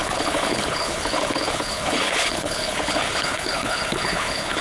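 An insect chirping in a steady, high-pitched pulse, about four chirps a second, with scattered sharp clicks.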